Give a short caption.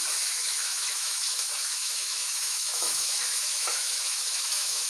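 Rohu fish pieces sizzling steadily as they fry in hot oil in a metal kadai. A few light clicks of the metal spatula against the pan come as the pieces are turned.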